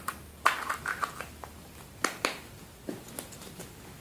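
A small plastic toy egg being handled and closed in a child's hands: a few light, irregular clicks and taps of plastic with faint rustling between them.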